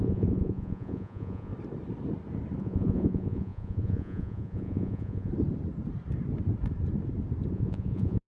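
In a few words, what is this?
wind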